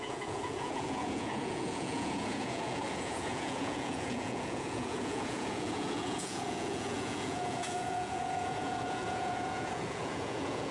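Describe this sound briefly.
Electric multiple unit (EMU) local train passing close at speed: a loud, steady rumble of steel wheels running on the rails.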